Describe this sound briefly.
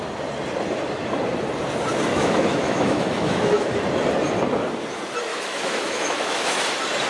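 Freight train of loaded auto rack cars rolling past close by, steel wheels clattering steadily over the rail joints.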